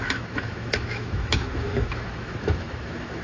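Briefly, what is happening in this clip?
A plastic spoon scraping and tapping a frying pan and a plate as cooked sweet corn kernels are emptied out: a string of short clinks and knocks.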